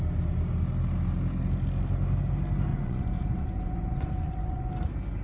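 Alexander Dennis Enviro400 double-decker bus running, heard from inside the passenger saloon as a steady low engine and drivetrain rumble. A thin, steady whine comes in about two and a half seconds in and stops about two seconds later.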